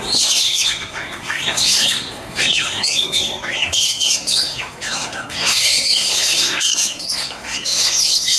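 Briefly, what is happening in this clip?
Small parrots, cockatiels among them, chirping and squawking in a dense, unbroken chatter of many overlapping high calls.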